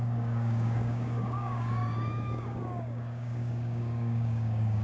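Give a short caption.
Dodge Ram pickup truck's engine held at steady high revs while the truck churns through a mud bog, its pitch staying level.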